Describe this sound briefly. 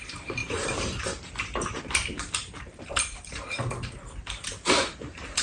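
Two people slurping ramen noodles and chewing, with repeated slurps, amid many small clicks and taps of chopsticks and spoons against the bowls.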